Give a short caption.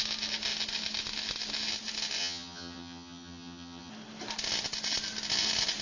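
Electric arc welding on an oil pan.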